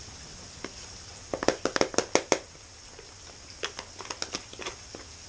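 A spoon tapping and scraping inside a plastic blender jar to knock out ground annatto (colorau) powder: a quick run of about half a dozen sharp taps, then a second, lighter run of taps about two seconds later.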